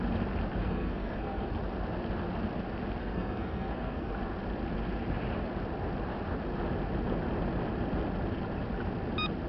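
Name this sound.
motorcycle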